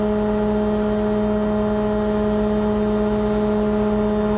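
Steady hum of a ship's machinery heard from on deck: a constant low drone with a pitched hum layered on it, unchanging throughout.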